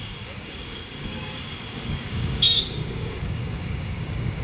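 Motor scooter running along a street, heard from the pillion: a steady low engine-and-road rumble with wind buffeting the microphone. A short, loud high sound comes a little over halfway through.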